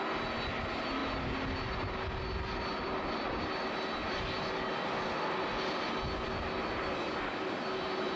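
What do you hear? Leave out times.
Airbus A350-900's Rolls-Royce Trent XWB engines at takeoff thrust through the takeoff roll and climb-out: a loud, steady jet roar with a high fan whine over it. Strong wind buffets the microphone.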